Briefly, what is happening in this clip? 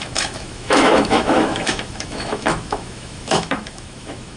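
Metal hold-down clamps, bolts and nuts being handled and tightened in the T-tracks of a CNC router table with a ratchet wrench: scattered metallic clinks and clicks, with short runs of ratchet clicking.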